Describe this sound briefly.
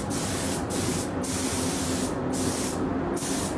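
Compressed-air spray gun spraying paint, its hiss starting and stopping about a dozen times as the trigger is pulled and released for each short pass. A steady low hum runs underneath.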